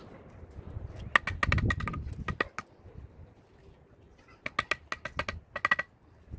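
Steel mason's trowel tapping and scraping on hollow clay bricks and mortar: two quick runs of sharp, ringing taps, the first about a second in and the second near four and a half seconds in.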